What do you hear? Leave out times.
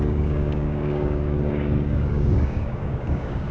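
Steady drone of a distant engine with a low rumble beneath it.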